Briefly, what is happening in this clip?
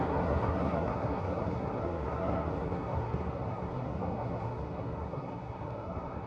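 JR Hokkaido electric multiple-unit train running out of service past a station platform, its running noise slowly fading.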